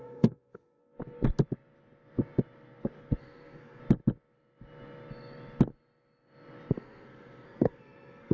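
Computer mouse clicks, about fifteen short sharp clicks at uneven intervals, over a steady electrical hum that cuts out briefly a few times.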